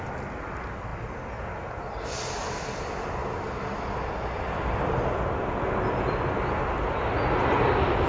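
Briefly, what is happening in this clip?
A woman's slow, deep yogic breathing, long drawn inhales and exhales close to an earphone microphone.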